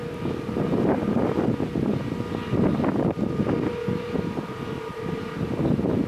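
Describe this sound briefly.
An outdoor warning siren sounding one steady note under a storm sky.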